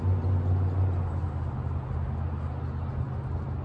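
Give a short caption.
A steady low hum from a running vehicle engine, over wind noise.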